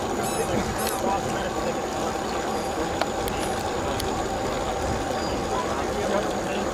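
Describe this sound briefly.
Outdoor background of distant, indistinct voices over a steady noise.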